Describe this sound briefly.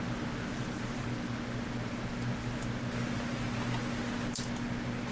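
Steady low hum of a running fan or electrical equipment.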